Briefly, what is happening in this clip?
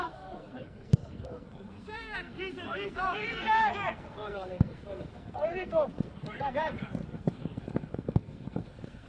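Several high-pitched voices shout and call out in quick succession during rugby play, with no clear words among them.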